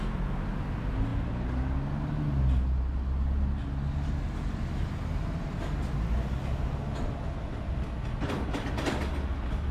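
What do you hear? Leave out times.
Motor vehicles passing on a city street, a steady low rumble of engines and tyres.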